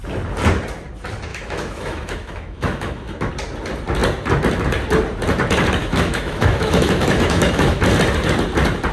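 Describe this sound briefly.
Hollow plastic ball-pit balls clattering and bouncing on the floor of a fabric playpen as they are tipped in and a toddler plays among them: a dense patter of many small knocks.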